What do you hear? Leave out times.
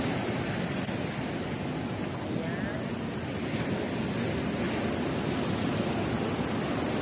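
Sea surf breaking and washing up a pebble beach, a steady rushing noise.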